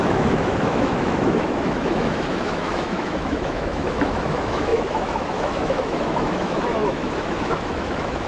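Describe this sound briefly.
Sea washing against shoreline rocks, mixed with wind on the microphone.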